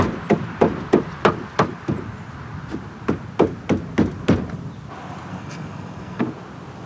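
Sharp knocks at about three a second, from a hand striking a pickup's new door window glass to seat it down into its track. The knocks come in a run of about seven, then four more after a short pause, with a single knock later on.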